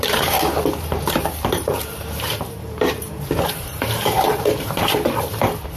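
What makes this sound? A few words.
spatula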